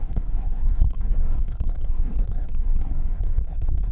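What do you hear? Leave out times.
Mercedes-Benz Unimog truck engine running while driving, heard inside the cab as a steady low rumble.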